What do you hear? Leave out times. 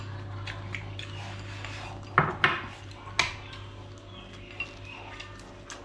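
Chopsticks and small ceramic bowls clinking while people eat.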